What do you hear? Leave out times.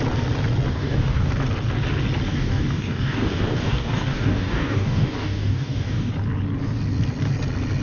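Wind rushing over the microphone with the rumble of mountain bike tyres rolling fast on a dirt trail, steady and loud, with a few brief knocks from bumps.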